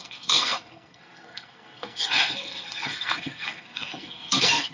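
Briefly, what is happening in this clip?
Metal spoon scraping and clanking against a metal wok while stirring chunks of beef in thick rendang paste.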